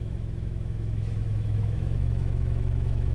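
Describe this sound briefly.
A vehicle's tyres rolling over and crushing crunchy objects, with a low engine running underneath.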